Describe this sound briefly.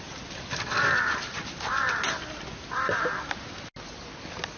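Harsh bird calls, five caws in two groups.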